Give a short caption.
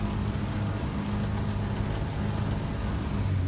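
Light aircraft's piston engine and propeller running at taxi power, heard from inside the cockpit.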